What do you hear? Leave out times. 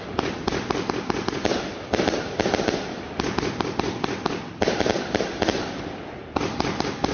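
Vuurwerkmania Tournament Box fireworks cake firing.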